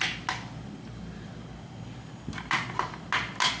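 Fingertip presses on the plastic buttons of a Verdant wall thermostat: two clicks, a pause of about two seconds, then a run of about six quicker clicks. The thermostat does not respond to the presses.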